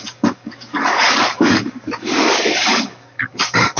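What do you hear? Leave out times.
Plastic wrap and foil card-pack wrappers crinkling and tearing in irregular bursts as they are handled and ripped open.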